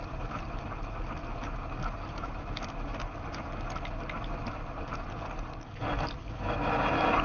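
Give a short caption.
Dishwasher wash cycle heard from inside the tub: the circulation pump and spray arms throwing water over the dishes and steel walls in a steady rushing spray.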